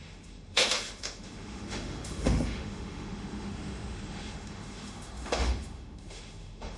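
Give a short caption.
A cupboard door being opened and shut: a few knocks.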